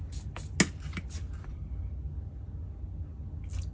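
A few small crackles and clicks, the sharpest just under a second in, as 60/40 rosin-core solder is fed onto a hot soldering iron tip to tin it. A steady low hum runs underneath.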